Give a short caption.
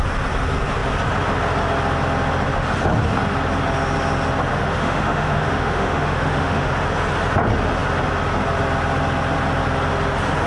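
Caterpillar 988H wheel loader's diesel engine running steadily, its note shifting a few times as the machine is worked. A few short knocks sound over it.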